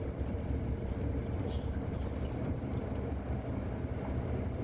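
Steady low rumble of a tour bus driving along, its engine and road noise heard from inside the cabin.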